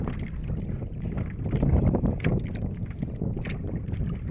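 A fishing boat's engine being hand-cranked, turning over with a low rumble that swells about two seconds in.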